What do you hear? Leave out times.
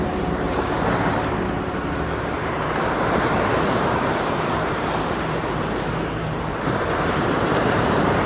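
Sea surf breaking and washing over rocks close by.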